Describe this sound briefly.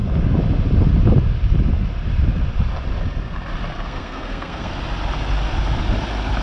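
Wind buffeting the microphone in heavy low gusts. Under it, a Jeep Wrangler driving on a dirt trail grows louder as it approaches.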